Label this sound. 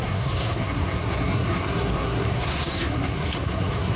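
chopsticks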